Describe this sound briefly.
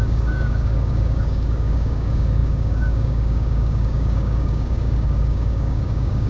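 Heavy truck's diesel engine running steadily, an even low drone with no change in pitch.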